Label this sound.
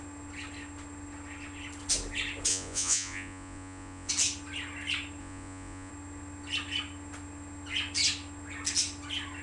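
budgie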